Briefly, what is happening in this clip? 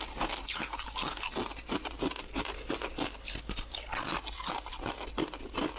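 Hard ice cubes being bitten and chewed close to the microphone: a dense, continuous run of sharp cracks and crunches.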